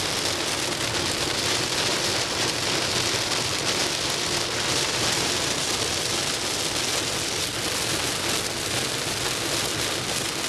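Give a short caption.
Heavy rain pelting a moving car's windshield and roof, heard from inside the car, steady throughout and mixed with tyre hiss on the wet road.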